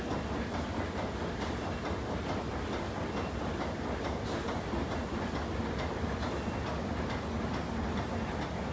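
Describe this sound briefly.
The TSS Earnslaw's triple-expansion steam engine running, heard up close in the engine room as a loud, steady mechanical noise.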